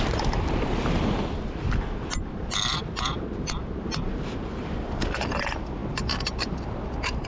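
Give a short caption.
Wind on the microphone and the sea washing against the rocks run throughout.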